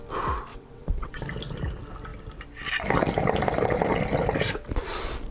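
Water bubbling in a glass bong as smoke is drawn through it, building to a steady gurgle about two and a half seconds in.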